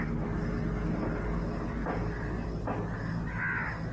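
A crow cawing faintly in the background: one short call at the start and another near the end. Two faint clicks in between come from the metal knitting needles.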